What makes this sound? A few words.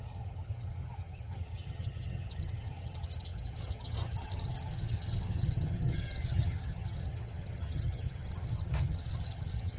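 insects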